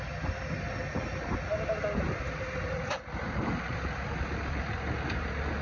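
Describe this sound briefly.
Steady road-vehicle rumble and road noise, with no horn sounding.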